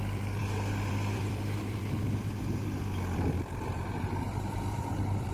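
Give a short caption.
New Holland 3600-2 tractor's three-cylinder diesel engine running steadily while driving a rear-mounted rotary tiller through field soil, with a steady high whine over the engine sound.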